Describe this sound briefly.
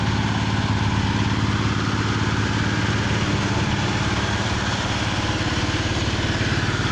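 Small petrol engine running steadily.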